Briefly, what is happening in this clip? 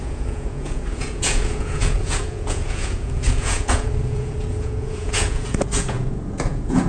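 Inside a Mitsubishi elevator car: a faint steady hum.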